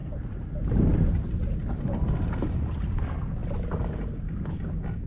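Wind buffeting the microphone over small waves lapping, with animal calls from the mangrove island mixed in, the kind of noises likened to a dinosaur. The wind swells louder about half a second in.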